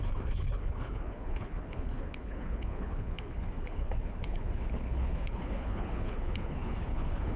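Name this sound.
truck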